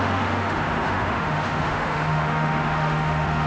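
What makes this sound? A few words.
traffic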